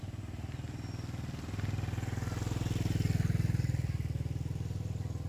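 Motorbike engine running with a steady, even beat, growing louder about one and a half seconds in and easing off again near the end.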